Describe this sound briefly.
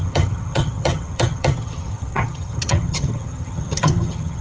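Torque wrench clicking as the rear brake caliper bracket bolts are tightened.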